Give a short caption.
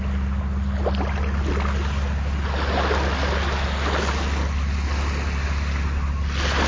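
Small waves washing up on a sandy beach.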